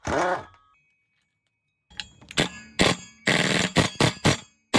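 Socket wrench on a long extension working the bolts of a rear propshaft flange, with a screwdriver wedged in the flange to hold it: one ringing metallic clank, a short pause, then a run of sharp metal clicks and knocks, some in quick bunches of about four a second.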